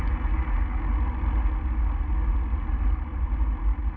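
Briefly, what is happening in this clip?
Steady wind buffeting on the microphone with road noise while moving along the route, heavy and rumbling at the low end, with a few faint clicks.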